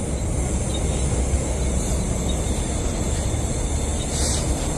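Field insects trilling in steady, high, continuous tones over a constant low rumble, with a brief rush of noise about four seconds in.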